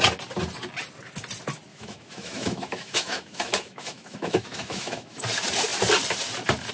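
A large cardboard shipping box being opened and handled: the flaps are folded back and an inner product box is lifted out, making an irregular run of cardboard scrapes, rustles and knocks.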